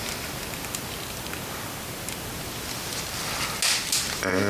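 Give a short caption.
Light metallic clicks and scrapes of a steel pick tool working an O-ring out around the oil pump in a motorcycle engine's cam chest.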